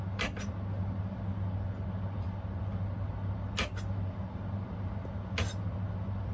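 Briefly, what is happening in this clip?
Kitchen knife chopping small potatoes on a cutting board.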